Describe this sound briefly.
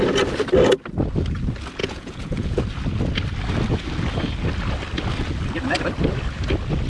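Steady wind buffeting the microphone, with water rushing along the hull of a small wooden sailing dinghy under way.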